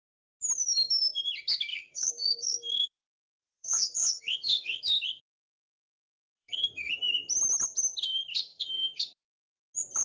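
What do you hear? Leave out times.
Male brown-chested jungle flycatcher singing.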